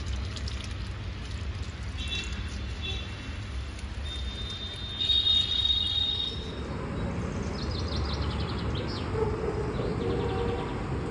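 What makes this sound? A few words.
birds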